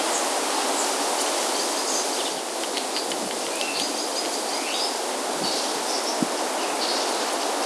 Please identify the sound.
Wind in forest with crows
In the sound recording we hear crows in the forest through which the wind blows